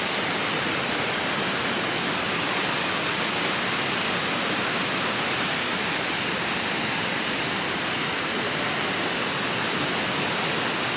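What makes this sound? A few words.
rushing water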